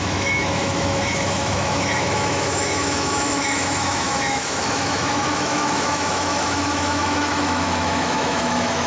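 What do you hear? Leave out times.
Norfolk Southern freight train passing close by.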